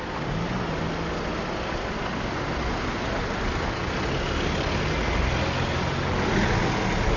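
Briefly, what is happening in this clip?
Road traffic on a city street.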